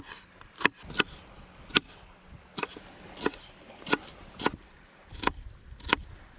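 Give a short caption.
Knife chopping red capsicum and red onion on a wooden cutting board: about eleven sharp knocks of the blade on the board at a slow, uneven pace.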